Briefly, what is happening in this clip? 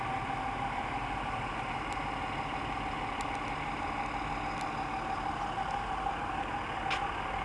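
A car's engine and road noise while driving slowly, the engine note shifting with speed.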